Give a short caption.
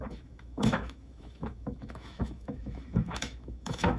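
Pages of a thick hardcover encyclopedia being flipped through by hand: irregular papery flicks and rustles.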